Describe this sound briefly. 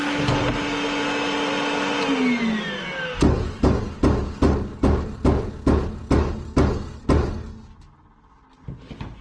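Makita cordless wet/dry vacuum running with a steady whine, vacuuming out the furnace's burner chambers.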